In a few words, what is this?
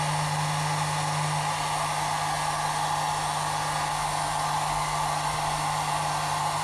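hair dryer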